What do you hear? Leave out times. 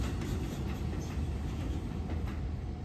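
New York City subway train pulling out on an elevated track.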